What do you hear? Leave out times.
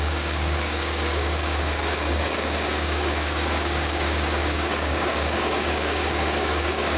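Pressure washer running, its motor humming steadily under the hiss of the water jet spraying a motorcycle.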